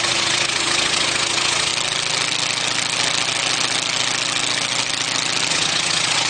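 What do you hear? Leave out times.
Salmson radial engine of a replica first Piper Cub running steadily, its propeller turning.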